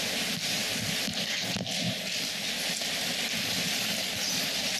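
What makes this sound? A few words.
book pages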